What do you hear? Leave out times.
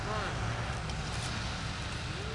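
A steady low rumble with faint, muffled voices over it.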